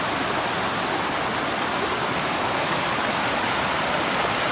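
Stream water rushing over rocks in a small jungle waterfall cascade: a steady, even rush of whitewater.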